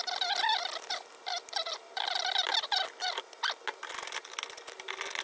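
Fast-forwarded assembly audio: squeaky, chipmunk-like chatter over quick clicks and rattles of steel hose clamps and a nut driver as a clamp is fitted and tightened on rebar and PVC.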